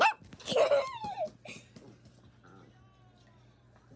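A puppy barking: three short, high yaps in quick succession in the first two seconds, one sliding down in pitch, followed by a faint falling whine.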